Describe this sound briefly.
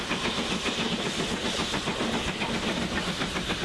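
Steam-hauled train passing, with a steady rumble of locomotives and coaches on the rails.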